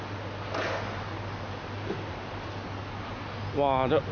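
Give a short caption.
Steady low drone of a moving car's engine and tyres, heard from inside the cabin.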